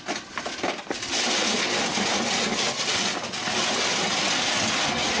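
Paving bricks tipped out of a wheelbarrow: a few separate knocks at first, then from about a second and a half in a dense, continuous clatter of bricks sliding and tumbling onto the pile.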